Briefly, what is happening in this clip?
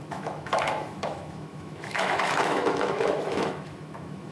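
Round cat track toy with a ball in its plastic ring, rattling as a cat paws at it, in two bursts.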